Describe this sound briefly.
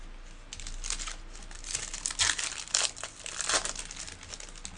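Foil wrapper of a baseball card pack being torn open and crinkled by hand.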